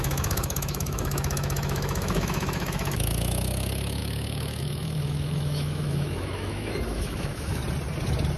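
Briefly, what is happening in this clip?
Diesel engines of a John Deere 5036 and a Mahindra 265 DI XP tractor running under load as the two pull against each other on a chain in a tug-of-war.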